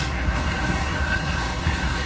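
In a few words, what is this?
train horn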